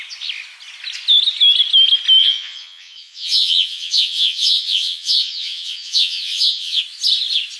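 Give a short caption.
Birds chirping and trilling continuously, with repeated short falling trills.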